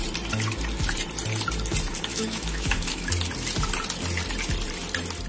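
Water trickling and splashing as a thin stream falls from a spout into the small basin of a cement tabletop waterfall fountain, with scattered drips.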